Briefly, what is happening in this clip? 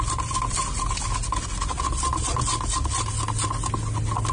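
Wooden stick stirring and scraping around inside a small can of melted rubber, giving irregular quick scrapes and clicks, as raw liquid rubber latex is mixed in to make birdlime.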